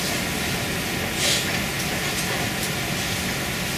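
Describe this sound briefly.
Steady hum and hiss of classroom room tone.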